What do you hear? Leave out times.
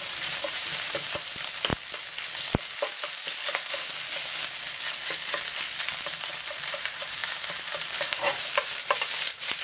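Rice, sausage and egg sizzling in oil in a frying pan over high heat, while a wooden spatula repeatedly taps, scrapes and stirs through the rice to break it up.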